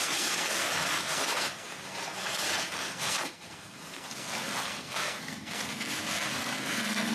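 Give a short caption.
Brown paper towels crumpled and rubbed between the hands: a dry rustling crackle in several long bouts.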